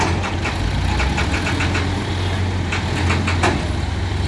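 Heavy diesel machinery engine running steadily with a low hum. Over it come three bursts of rapid clicking or rattling: just after the start, about a second in, and again past three seconds.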